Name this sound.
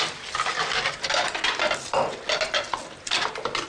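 dishes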